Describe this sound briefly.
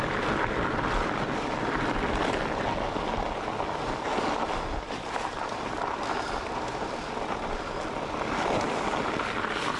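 Steady rushing rumble of a fat bike ridden over a frozen, rutted winter trail, with wind rushing over the camera microphone.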